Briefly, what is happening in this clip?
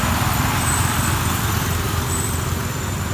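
A motor vehicle passing by.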